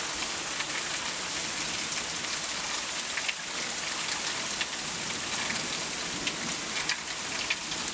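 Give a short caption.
Steady rain from a severe thunderstorm, with many small drop ticks.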